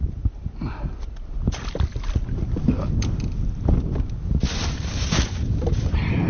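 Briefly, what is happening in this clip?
Wind buffeting the microphone, a steady low rumble.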